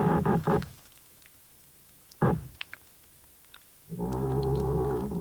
Lithuania, Utena, moaning tree and ants
contact microphones put into earth near the pine tree...